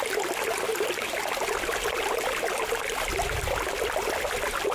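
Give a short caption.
Shallow water running steadily through a cut in a mud bank, trickling and splashing, with a dense patter of small splashes from the many puti fish carried in the flow.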